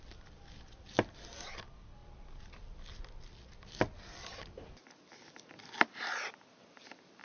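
Food preparation on a cutting board: three sharp knocks spaced a couple of seconds apart, each followed by a short scrape, then a few light clicks near the end.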